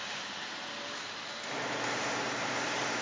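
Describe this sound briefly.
A vehicle running, with a steady rush of noise.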